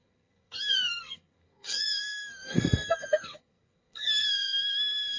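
A kitten meowing, high-pitched: a brief meow at the start, a short one falling in pitch about a second in, then two long, drawn-out meows held at a steady pitch.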